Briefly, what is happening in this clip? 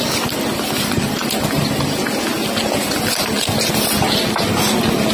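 Puppies suckling at their mother's teats: faint, scattered sharp smacking clicks.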